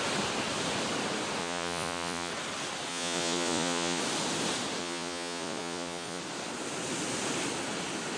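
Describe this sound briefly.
Rough sea surf breaking on a pebble beach in strong wind.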